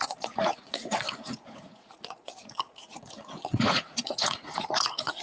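A puppy licking and mouthing at a face close to the microphone: scattered soft wet smacks and clicks, with a louder cluster about three and a half seconds in.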